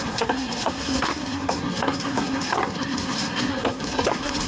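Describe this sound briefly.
Belt-driven udon noodle-making machine, in use since 1972, running as its rollers press crumbly dough into a sheet: a steady motor hum under irregular clattering knocks.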